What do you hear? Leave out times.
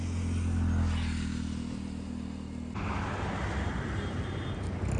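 Highway traffic.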